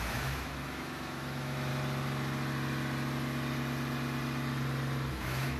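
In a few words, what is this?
tractor engine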